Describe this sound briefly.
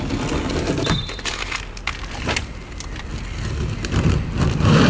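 Blue painter's tape being peeled off a van's painted sill and body panel, a crackling rip that comes in several long pulls with quieter pauses between them.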